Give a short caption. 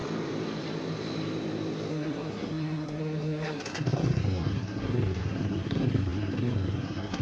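Zipco KPR 200 motorcycle engine running steadily under way.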